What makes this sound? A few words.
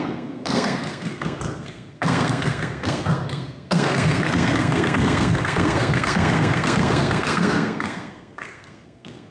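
tapping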